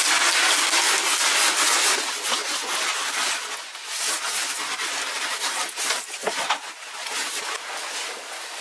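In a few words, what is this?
rubbing wood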